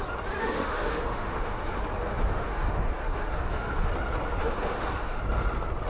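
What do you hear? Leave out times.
NIU XQi3 electric motorcycle riding a dirt trail: a faint steady electric-motor whine under heavy wind noise on the microphone and the rumble of tyres on dirt.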